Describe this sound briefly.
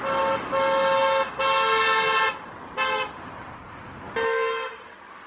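Car horns of passing cars honking one after another, in long blasts and short toots at several different pitches, with the rush of cars driving by between them. The drivers are honking at the house as they pass.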